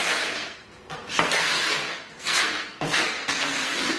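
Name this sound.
paint scraper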